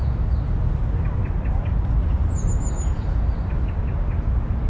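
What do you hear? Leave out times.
Outdoor ambience: a steady low rumble under small birds chirping.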